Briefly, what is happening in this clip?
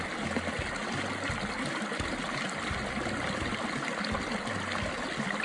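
Running water: a steady, even rush like a stream or brook flowing.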